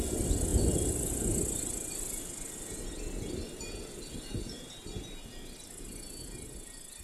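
Outdoor ambience fading out: a low rumble dies away under a steady high insect chirring, with a few faint soft thumps.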